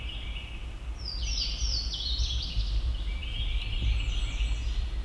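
Turkey calling: a run of short, high notes, about three a second, from about a second in until near the end, over a steady low wind rumble.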